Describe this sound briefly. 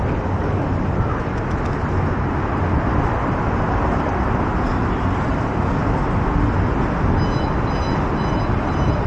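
Downtown street ambience: steady traffic hum from passing cars.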